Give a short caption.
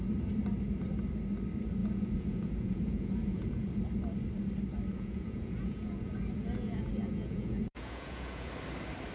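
Airliner cabin noise while taxiing.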